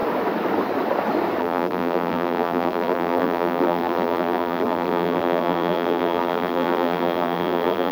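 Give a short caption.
Small stream running over rock slabs and a little cascade: a steady, even rush of water.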